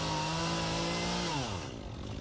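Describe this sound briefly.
Two-stroke chainsaw cutting Canary Island date palm fronds.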